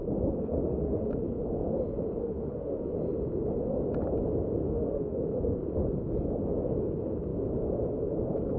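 Steady rushing wind and rolling noise on an action camera's microphone while riding a mountain bike, with a few faint ticks.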